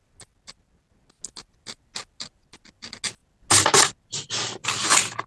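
Craft-knife blade scratching dried ink off egg-glazed ahar paper to erase part of a calligraphy stroke. It starts as faint scattered ticks, then about halfway through turns into several louder scraping strokes.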